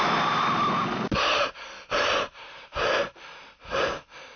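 A steady rushing noise cuts off suddenly about a second in. Then a man pants heavily, with loud gasping breaths a bit under a second apart, as on jolting awake from a dream.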